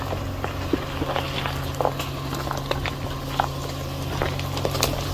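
285/70R17 tyres on a 2022 Nissan Frontier crawling slowly over loose rock and gravel, with irregular crunches and pops of stones under the tread. The 3.8-litre V6 runs with a steady low hum underneath.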